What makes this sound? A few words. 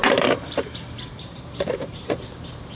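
plastic bag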